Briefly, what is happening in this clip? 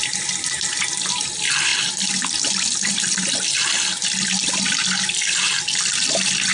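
A tap runs steadily into a sink while hands scoop and splash water onto a face to rinse off soap lather.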